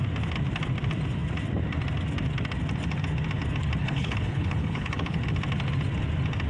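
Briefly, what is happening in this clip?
Steady engine and road rumble of a moving vehicle, heard from inside its cabin, with a rapid crackle or rattle over it.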